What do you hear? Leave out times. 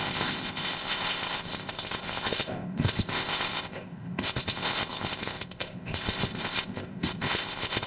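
Wire-feed (MIG) welder arc crackling on the sheet-metal floor and transmission tunnel in short stitch welds.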